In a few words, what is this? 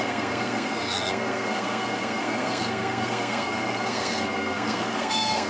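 wood lathe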